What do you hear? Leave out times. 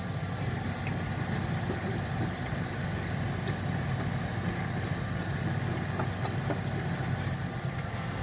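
Hyundai 300LC crawler excavator's diesel engine running steadily.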